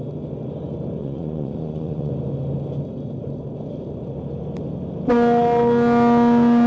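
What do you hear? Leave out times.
Semi truck cab noise, steady engine and road rumble.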